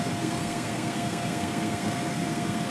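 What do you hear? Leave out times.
Steady in-flight cabin noise of a Boeing 777-300ER: an even rush of engine and airflow noise, with a few faint steady tones underneath.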